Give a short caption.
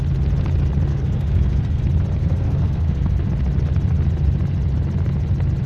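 Helicopter engine and rotor noise heard from aboard the aircraft in flight: a loud, steady drone with a constant low hum.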